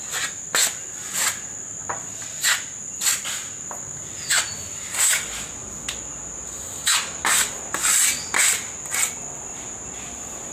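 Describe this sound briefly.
Short scraping strokes of a flat plastic spreader working putty into the gap between a wooden door frame and a plastered wall, coming in irregular clusters with pauses between. A steady high-pitched whine runs behind them.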